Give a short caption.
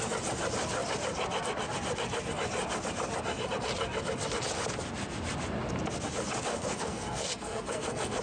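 A baren rubbed briskly over the back of a sheet of paper laid on an inked woodblock, pressing the colour from the carved block into the print.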